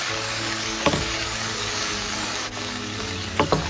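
Pasta and vegetables sizzling in a hot nonstick frying pan as they are stir-fried with a wooden spatula, with two short clacks of the spatula against the pan, about a second in and near the end.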